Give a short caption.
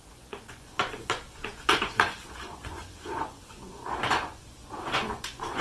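Plastic ball rattling and rolling inside the tubes of a Catit Senses Super Roller Circuit track as a cat bats at it, making many light clicks and taps on the plastic.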